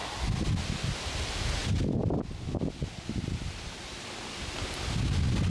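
Wind buffeting the microphone in gusts, a noisy rush with low rumbles that rises and falls, strongest about one and a half seconds in and again near the end.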